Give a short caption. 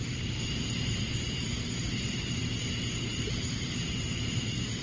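Night-time insect chorus.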